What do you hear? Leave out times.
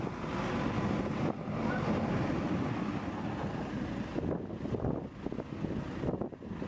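John Deere 410E backhoe loader's turbo diesel engine running as the machine works, pushing snow with its front bucket.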